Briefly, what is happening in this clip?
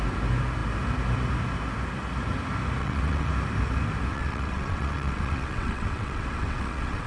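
Motorcycle ride noise in slow city traffic: the engine running steadily under a continuous low wind rumble on the microphone, with traffic around.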